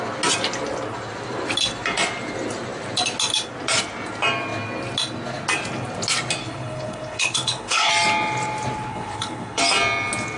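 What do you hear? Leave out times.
Metal spoon clinking and scraping against a stainless steel pot as pickle is spooned out into glass jars: scattered light clinks, with two louder ringing clangs late on.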